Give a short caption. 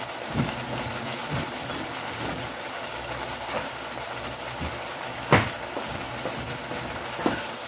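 Shrimp and vegetable stew simmering in a pan on an electric stove, a steady low bubbling hiss, with a few short knocks.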